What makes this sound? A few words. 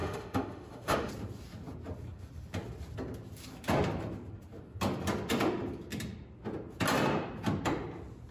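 sheet metal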